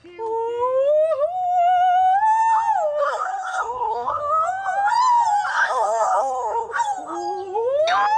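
A woman singing in a high, showy operatic voice: long held notes with a wide wobble that slide upward, loud enough to make a listener clutch his ears.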